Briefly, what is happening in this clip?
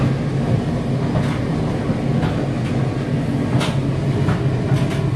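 Front-loading laundry machine running, its drum turning the load with a steady motor hum. Light clicks and knocks come now and then.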